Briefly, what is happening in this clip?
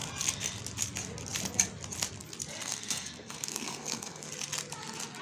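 Plastic courier mailer bag crinkling and rustling in a steady run of irregular crackles as hands handle it and open it to pull out a garment in a clear plastic sleeve.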